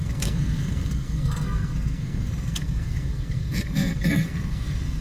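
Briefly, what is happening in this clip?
Dense rush-hour city traffic heard from inside a car: a steady low rumble of engines and tyres.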